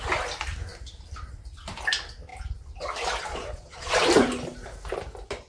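Shallow water on a flooded mine-tunnel floor sloshing and splashing as someone wades through it, in uneven surges about once a second that fade near the end.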